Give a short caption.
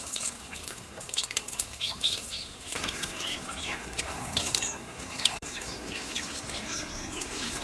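Orange juice squeezed by hand, dripping and splashing in quick, irregular drops into liquid in a large metal cooking pot.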